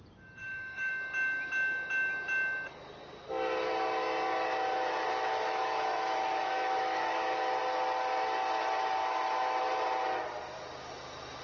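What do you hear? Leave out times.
Diesel freight locomotive's multi-chime air horn, sounded in three long blasts as a Kansas City Southern-led train approaches, with the rumble of the engines and the clatter of wheels on rail growing as the locomotives pass.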